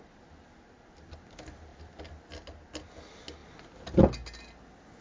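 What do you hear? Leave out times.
Small metallic clicks and taps of a flat-blade screwdriver working the accelerator pump lever screw on an Edelbrock carburetor top.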